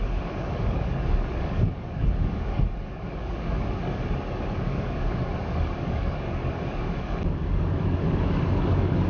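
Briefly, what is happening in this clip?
Steady rumble and road noise of a car driving, in several short clips joined by abrupt cuts.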